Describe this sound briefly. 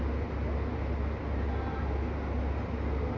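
Steady low hum of a JR Kyushu 813 series electric train standing at a station platform, under a constant murmur of voices and footsteps from the crowded platform.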